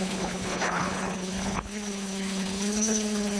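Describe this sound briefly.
TBS Discovery quadcopter's motors and propellers humming steadily as heard from its onboard camera, the pitch stepping and wavering slightly with throttle changes.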